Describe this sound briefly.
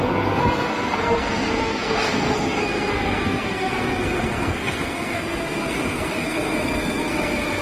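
Moscow metro train pulling into a station and slowing, its motor and gear whine falling steadily in pitch over the rumble of the wheels.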